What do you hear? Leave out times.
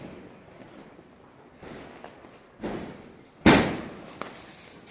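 Diwali fireworks and firecrackers going off across the city: a string of bangs and booms.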